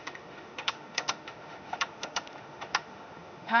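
Keys on a desk telephone's keypad being pressed, a dozen or so light clicks at uneven intervals, as voicemail is keyed up for playback. A recorded voice starts just before the end.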